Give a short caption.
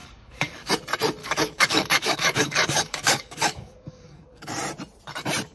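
Farrier's rasp filing the outer wall of a horse's hoof in fast back-and-forth strokes.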